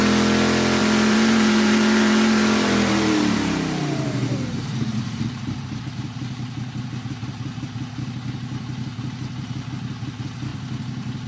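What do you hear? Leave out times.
Briggs & Stratton Vanguard V-twin engine on a dyno, pulling hard at high rpm.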